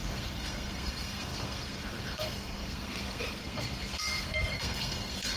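Metal spoon clinking and scraping against a glass bowl: a few sharp clinks with a brief glassy ring, the two loudest close together about four seconds in.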